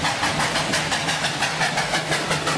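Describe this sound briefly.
Steam train chugging: rapid, even chuffs over a hiss.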